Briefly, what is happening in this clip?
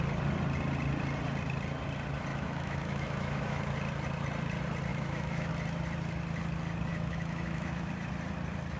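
Pieced-together 'Franken blower', a green walk-behind snowblower with a swapped-in blue engine, running steadily under load as it cuts through deep snow.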